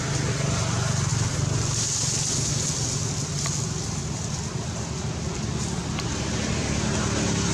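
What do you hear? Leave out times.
Steady motor-vehicle traffic noise.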